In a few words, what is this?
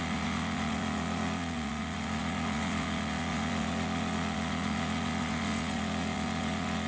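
hammer drill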